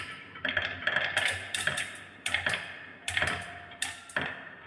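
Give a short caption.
Marbles rolling along a carved wooden wave track and down a wooden multi-lane slope. They make rapid, irregular clicks and clacks as they knock against the wood and against each other, bunching up against a wooden stopper.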